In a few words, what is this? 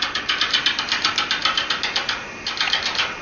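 rodent cage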